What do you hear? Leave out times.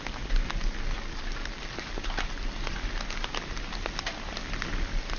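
Steady rain-like patter with scattered small crackles and a low rumble underneath.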